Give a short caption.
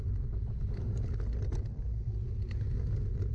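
Wind buffeting the microphone of an action camera on a mountain-bike rider descending fast, a loud steady low rumble, mixed with tyre noise on a dirt trail and frequent clicks and rattles from the bike over bumps.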